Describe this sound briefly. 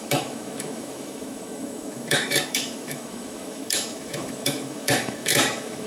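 Sharp metal clicks of a hook pick working the pin stacks of a six-pin euro cylinder lock held under tension, about ten clicks in irregular clusters as pins are lifted and set.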